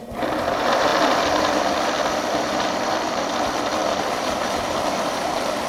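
Countertop blender switched on just after the start, quickly coming up to a steady, even run as it purées cooked cauliflower florets in almond milk.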